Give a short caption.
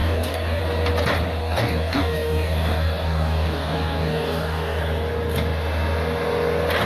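Bobcat S300 skid steer's diesel engine running steadily under hydraulic load, with scattered knocks as logs are gripped and handled.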